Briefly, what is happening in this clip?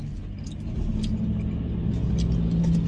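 Someone chewing food, with scattered sharp mouth clicks, over a steady low hum.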